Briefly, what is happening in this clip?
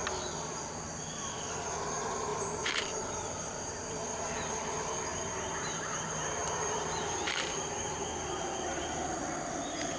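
Howler monkeys howling in chorus, a low wavering drone that swells and fades, over a steady high insect buzz.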